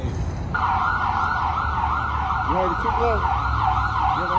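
Emergency vehicle siren in a fast yelp, its pitch sweeping quickly up and down about three times a second, starting about a second in over a low steady rumble.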